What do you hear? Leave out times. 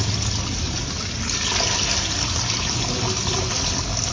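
Water pouring steadily from a large tipped plastic jug and trickling along a channel dug in sand.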